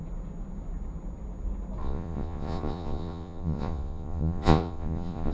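Tram running slowly over depot pointwork: a steady low drone of the running gear, broken by sharp wheel knocks as it crosses switches and rail crossings, the loudest about four and a half seconds in and two more near the end.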